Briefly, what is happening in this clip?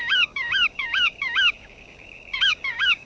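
Black-tailed godwit calling.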